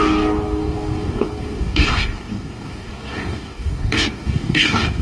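A metal utensil stirring food in a metal cooking pot, striking it four times with sharp clanks; the first clank rings on for over a second.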